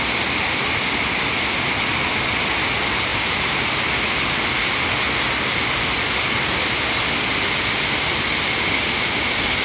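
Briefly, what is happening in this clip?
Steady, unbroken rush of the Radovna river's water pouring over a concrete weir in a full-width cascade.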